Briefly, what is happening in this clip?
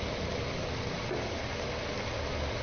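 Steady low rumble with an even hiss.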